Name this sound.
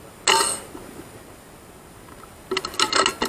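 air rifle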